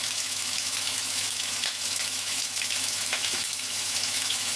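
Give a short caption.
Bacon and sliced onion sizzling steadily in a non-stick frying pan, with frequent small pops and crackles of hot fat, stirred now and then with a wooden utensil. A steady low hum runs underneath.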